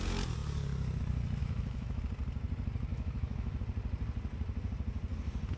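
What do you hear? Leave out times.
CF Moto 520L ATV's single-cylinder engine running under load, its revs rising and falling several times as it is throttled up and down.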